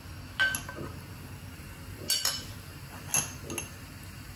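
Metal spoon knocking and scraping against a wok and a small wire-mesh strainer: about four sharp clinks a second or so apart, the loudest a quick double tap in the middle, as fried coconut curds (latik) are scraped out to drain off their coconut oil.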